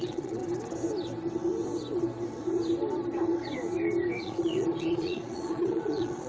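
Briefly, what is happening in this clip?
Birds chirping: many short, quick chirps keep coming, over a lower wavering call that repeats again and again.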